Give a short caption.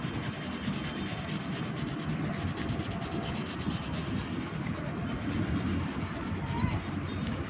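Yellow colour being rubbed back and forth on workbook paper, shading in a picture: a steady dry rubbing made of many quick strokes.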